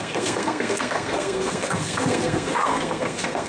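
Young children moving about and settling on the floor, with scattered footsteps and shuffles and a brief high child's voice about two and a half seconds in.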